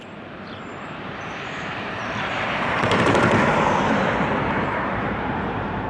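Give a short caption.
A road vehicle passing close by, unseen.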